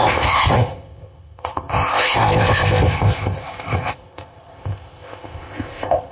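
Cordless power driver spinning the mounting screws of a duplex outlet into a wall electrical box: a short run of under a second, then a longer run of about two seconds, followed by a few light clicks.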